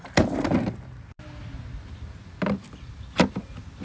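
Handling noises of Milwaukee Packout hard plastic cases and M18 batteries: a short rustling clatter about half a second in, then a few sharp plastic knocks and clicks.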